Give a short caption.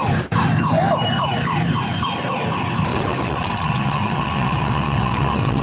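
A loud, layered soundtrack of siren-like wailing tones over noise.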